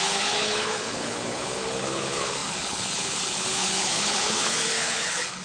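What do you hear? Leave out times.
Small minibike engines revving up and down as they lap, several at once, their pitch rising and falling in overlapping glides.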